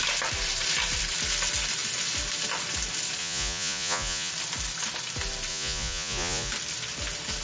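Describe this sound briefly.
Salmon fillets searing in an uncoated frying pan.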